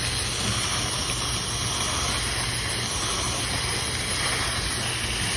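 Steady wind rumble on a phone's microphone, with an even outdoor hiss above it.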